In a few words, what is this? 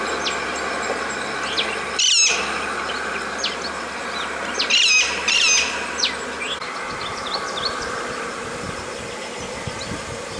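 birds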